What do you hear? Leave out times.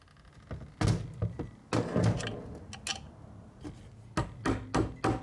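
Sharp metallic knocks and clinks coming in scattered clusters as steel fasteners and parts are handled and fitted into aluminium motorcycle crankcase halves on a metal bench, with quiet gaps between.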